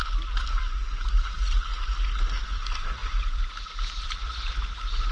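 Wind rumbling on the microphone over light lapping, dripping and splashing of sea water around stand-up paddleboards and paddles.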